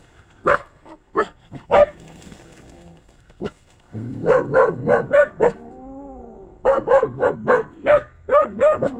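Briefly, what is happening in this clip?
Young kittens meowing repeatedly, high thin calls that rise and fall in pitch, with quick runs of short sharp cries in between.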